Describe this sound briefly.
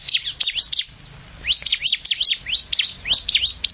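Bar-winged prinia (ciblek) singing vigorously in repeated bursts of rapid, high chirps.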